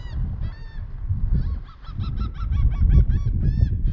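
A bird calling over and over: short, arched calls with many overtones, about two a second, with a quicker chattering run of shorter notes in the middle. A low rumble runs underneath.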